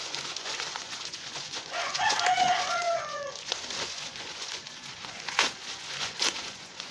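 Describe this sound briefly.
Plastic bubble wrap crinkling as it is pulled off a small tripod.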